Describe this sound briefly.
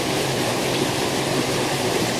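Shallow stream running over a rocky bed, a steady rushing of water with no breaks.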